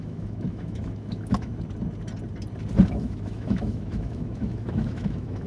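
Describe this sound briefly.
Inside an SUV's cabin crawling along a rough dirt trail: a steady low engine hum, with irregular bumps, knocks and rattles from the body and tyres over ruts and rocks.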